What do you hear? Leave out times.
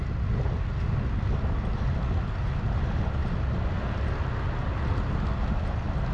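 Steady wind noise on the microphone of a moving bicycle: an even rush, heaviest in the low end, with no clear pitch or rhythm.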